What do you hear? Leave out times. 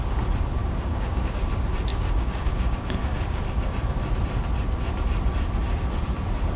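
Blue coloured pencil scratching across A4 paper in many short, quick strokes, over a faint steady electrical hum.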